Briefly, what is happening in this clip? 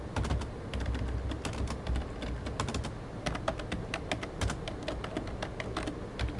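Typing on a computer keyboard.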